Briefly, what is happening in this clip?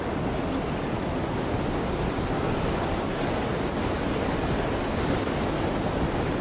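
Steady rushing noise of wind and rain, with wind buffeting the microphone.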